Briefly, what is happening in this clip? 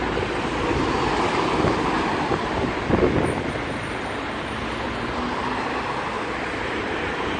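Steady road-traffic noise.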